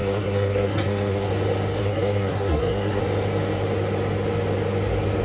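Samsung GE83X microwave oven running with a steady hum, with a faint click about a second in.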